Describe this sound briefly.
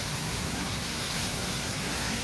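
South Fork Stillaguamish River in record flood, its whitewater rapids rushing in a steady, heavy wash of noise.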